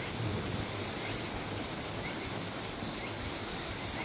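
Steady, high-pitched droning of a summer insect chorus, with a few faint, short rising chirps now and then.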